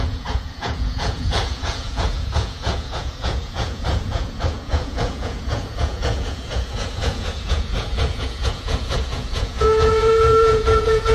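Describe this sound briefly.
Steam locomotive approaching under power, its exhaust beats coming evenly and growing louder.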